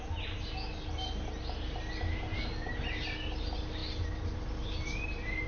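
Many birds chirping and calling over one another in short, overlapping phrases, with a steady low hum underneath.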